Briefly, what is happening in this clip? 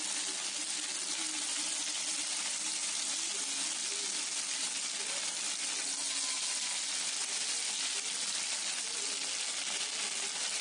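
Batter-coated chicken 65 pieces deep-frying in hot oil in a pan, with a steady, loud sizzle.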